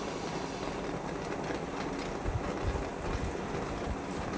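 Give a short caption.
Rice porridge simmering in a covered ceramic donabe (clay pot): a faint steady bubbling hiss.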